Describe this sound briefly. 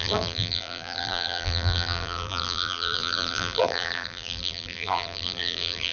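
Backyard hens clucking as they forage.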